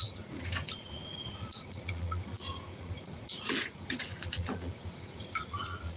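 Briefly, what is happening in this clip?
Whole spices (cinnamon, cardamom, cloves, black peppercorns) frying in hot desi ghee in a small pan: a faint sizzle with irregular sharp pops and crackles.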